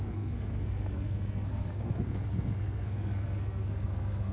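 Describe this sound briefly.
Car ferry's engine running with a steady low drone, heard from the open deck with some wind on the microphone.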